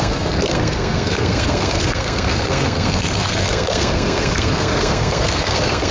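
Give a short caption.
Steady wind and choppy water lapping, with scattered faint clicks.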